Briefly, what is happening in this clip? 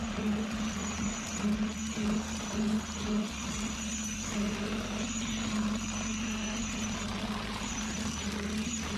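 Concrete pump running as wet concrete is pushed out of its boom hose onto a rebar-reinforced slab, with a concrete poker vibrator in use. A steady hum runs throughout.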